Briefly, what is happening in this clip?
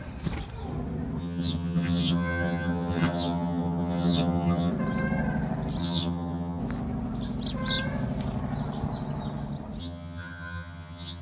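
Birds calling again and again.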